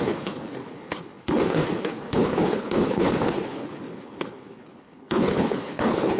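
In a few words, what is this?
fireworks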